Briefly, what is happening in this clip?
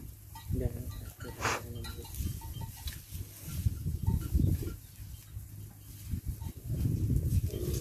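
Cattle mooing.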